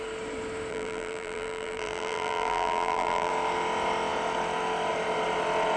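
Wood lathe running with a steady hum; about two seconds in, a skew chisel starts cutting the spinning spindle, adding a louder, higher cutting sound that builds.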